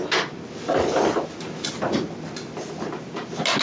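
Irregular knocks, clicks and rustling of equipment being handled at a defibrillator cart as the paddles are readied for a shock, the loudest knocks just before the end.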